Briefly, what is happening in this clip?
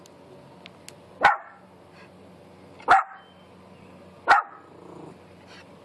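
Small black-and-tan dog barking at a neighbour's dog.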